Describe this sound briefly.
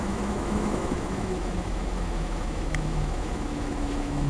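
A moving vehicle's engine and road noise heard through a dashcam's microphone: a loud, steady rumble with a few sharp clicks.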